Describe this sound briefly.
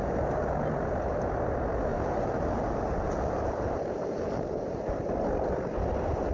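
Sped-up outdoor field recording.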